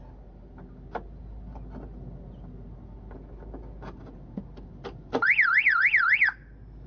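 The Toyota Innova's car alarm siren goes off briefly about five seconds in: a loud warbling tone that sweeps up and down about four times a second, then cuts off after about a second. Before it there are a few light clicks from hands working the plastic fuel filter housing.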